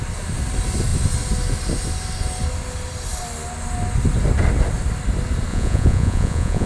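Caterpillar hydraulic excavator's diesel engine working with a low, uneven rumble as it swings a bucket of dirt over a dump truck and empties it into the bed. A faint steady whine runs through the first half, and the rumble grows louder in the second half.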